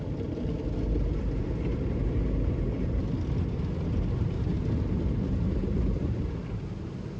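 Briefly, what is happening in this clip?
Automatic soft-touch car wash heard from inside the car: water spray and soapy foam pelting the windshield and cloth brushes working over the body, over a steady low rumble of the wash machinery.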